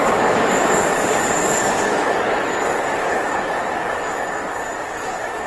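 A passing train's carriages rolling along the track and moving away, the rumble gradually fading, with a thin, steady, high-pitched squeal from the wheels.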